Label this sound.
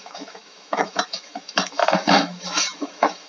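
clicks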